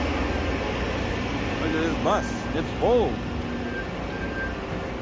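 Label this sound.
bus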